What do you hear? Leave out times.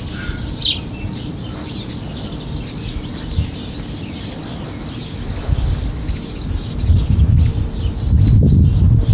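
Small birds chirping: many short, high chirps in quick succession.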